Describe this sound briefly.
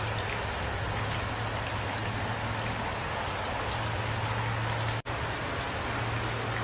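Steady rain falling, with scattered ticks of individual drops over an even hiss and a steady low hum underneath.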